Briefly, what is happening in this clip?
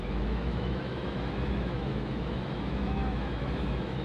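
Volvo B10M bus's inline-six diesel engine running loud under way: a steady low drone that eases briefly a few times, with a faint high whine rising and falling above it.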